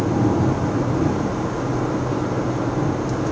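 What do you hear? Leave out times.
Car driving at road speed, heard inside the cabin: a steady low rumble of tyres and engine.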